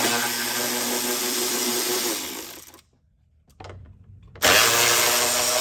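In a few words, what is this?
electric ratchet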